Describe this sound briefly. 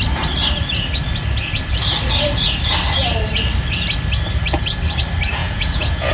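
Domestic hen clucking now and then while her chicks peep over and over in short high notes, over a steady low rumble.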